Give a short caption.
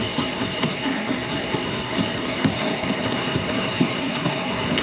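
Old South Bend metal lathe running, its carbide-insert tool turning the outside of a steel sprocket where the teeth have been cut back. The interrupted cut gives a fast rhythmic chatter.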